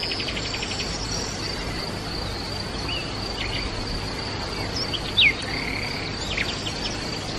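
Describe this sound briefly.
A cricket trilling steadily in a high, finely pulsed tone, with scattered short bird calls.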